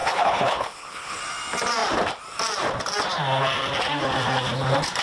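Cordless drill running as it drives screws fixing an aero splitter to a car's front lip.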